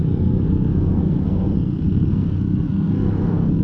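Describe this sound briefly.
Motorcycle engine running at a steady cruise, with road and wind noise, heard from the moving bike.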